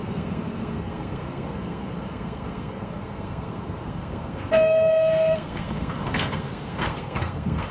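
Nishitetsu bus engine idling with a steady low hum. About four and a half seconds in, a loud warning beep sounds for under a second, then a hiss of air and several clunks as the bus's door mechanism works.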